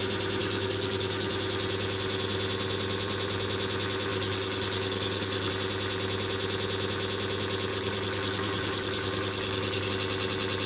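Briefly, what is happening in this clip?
Steady electrical hum with a low drone and a hiss.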